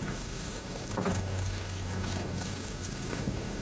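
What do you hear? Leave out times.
Domestic cat purring steadily while its chin is stroked.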